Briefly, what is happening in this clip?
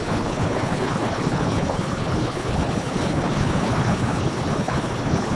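Shallow water flowing over a sandy, pebbly bed: a steady, even rush with no distinct splashes, and a faint steady high tone running through it.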